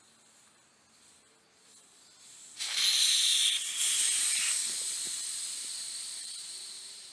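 Air rushing out of a Lectric XP electric bike's inner tube through the valve stem with its core removed. The hiss starts suddenly about two and a half seconds in, then fades away steadily as the tire goes flat.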